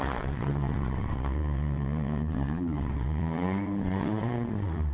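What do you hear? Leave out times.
Demolition derby car's engine, heard from inside its stripped cabin, revving up and dropping back again and again. Sharp crashes of metal on metal from hits on other cars come at several points.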